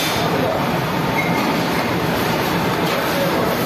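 Steady roar of a commercial kitchen's high-pressure gas burner under a pan of simmering curry.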